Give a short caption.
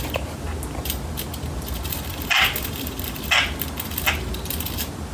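Parakeet's beak making a few short, sharp clicks and crunches against a low room hum.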